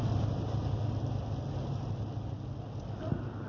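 Steady low drone of engine and road noise inside a moving van, easing slightly in volume near the end.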